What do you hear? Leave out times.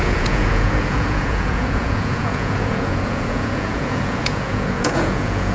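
Steady low traffic and workshop rumble.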